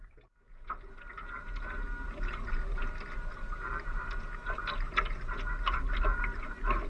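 Water rushing and splashing along the hull of a 2-metre radio-controlled ACC One Design model yacht under sail, heard close up from a camera on its deck, with a steady high whine underneath. The sound drops almost to silence for about half a second near the start, then comes back.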